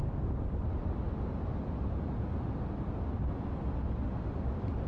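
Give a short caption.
Wind rumbling steadily on the microphone, with a few faint short knocks.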